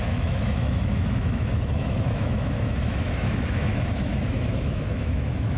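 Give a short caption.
Boeing 737-800 jet engines whining, with a whistling tone that climbs steadily in pitch.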